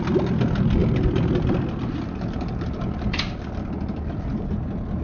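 Small dinghy outboard motor idling steadily.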